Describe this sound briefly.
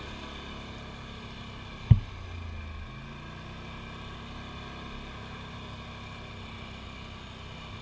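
Dirt bike engine running at low, fairly steady revs while riding a trail, easing off briefly a couple of times.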